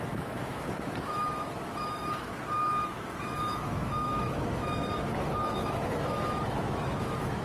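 A vehicle's backup alarm beeping on one steady pitch, a little under two beeps a second. It starts about a second in and stops near the end, over a low vehicle rumble and outdoor noise.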